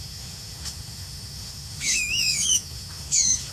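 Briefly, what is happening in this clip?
High-pitched, wavering squealing animal calls.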